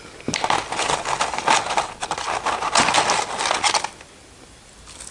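Paper and cardboard food packaging crinkling and rustling as it is handled, a dense crackle of small clicks that stops abruptly about four seconds in.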